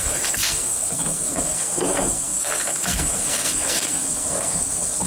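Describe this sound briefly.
Steady high-pitched buzz of insects, broken by a few scattered clicks and knocks.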